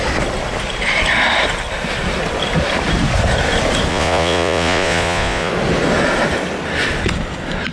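Wind buffeting the microphone over small waves washing onto the sand beach, with two sharp clicks near the end.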